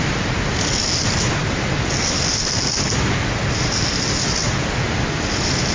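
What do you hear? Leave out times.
Wade & Butcher straight razor blade scraping through three days' stubble on the neck and chin in short strokes.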